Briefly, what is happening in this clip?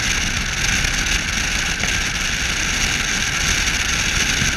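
Steady rush of wind and road noise from a vehicle travelling at speed alongside a moving train, a continuous deep rumble under an even hiss.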